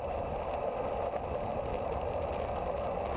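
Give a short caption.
Steady rush of wind over an onboard camera's microphone, with tyre noise and small crackles from the road surface, during a fast downhill ride.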